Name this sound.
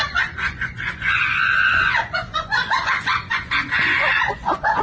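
gunfire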